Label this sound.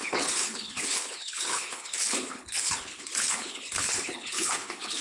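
liquid splashing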